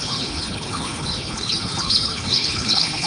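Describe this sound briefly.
Birds chirping in quick repeated runs of high notes, with a string of short lower notes, over a steady outdoor background noise.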